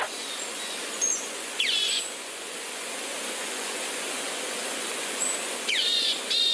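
Cheetahs chirping: short, high, bird-like chirps that slide down in pitch, one about one and a half seconds in and a quick run of about five near the end, over a steady hiss.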